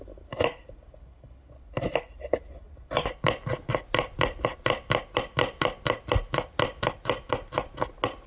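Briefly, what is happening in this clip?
Chef's knife chopping garlic cloves on a wooden cutting board.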